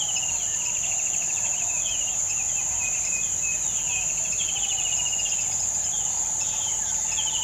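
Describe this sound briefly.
Steady high-pitched drone of insects.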